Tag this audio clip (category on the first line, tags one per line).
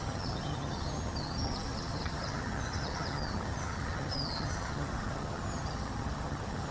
Soundscapes > Nature
alice-holt-forest
artistic-intervention
data-to-sound
Dendrophone
field-recording
modified-soundscape
natural-soundscape
phenological-recording
raspberry-pi
sound-installation
soundscape
weather-data